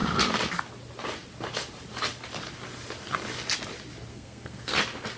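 Clear plastic project bag crinkling and rustling as it is handled, in short scattered rustles and clicks.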